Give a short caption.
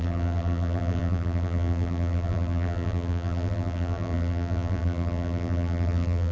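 Side-by-side engine running steadily at low trail speed.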